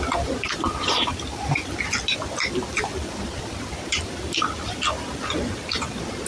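Close-miked eating by hand of rice mixed with fish curry: irregular wet, sticky clicks and smacks, about two or three a second.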